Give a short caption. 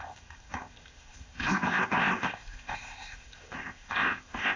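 Chihuahua eating wet meat food from a bowl.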